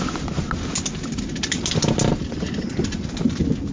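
Scattered light clicks and taps from handling an ice-fishing rod and spinning reel, with a short rattling buzz about two seconds in.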